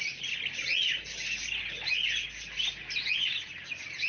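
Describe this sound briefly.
A colony of budgerigars chattering, many short high chirps and calls overlapping without a break.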